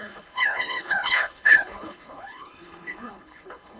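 Hungry German Shepherd puppies whining and yelping at feeding time: many short, high cries that bend up and down and overlap. The loudest sharp yelps come around one and a half seconds in.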